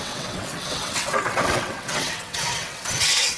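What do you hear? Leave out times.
Shay geared steam locomotive No. 6 passing close by at low speed, its engine and wheels rumbling steadily under regular exhaust beats.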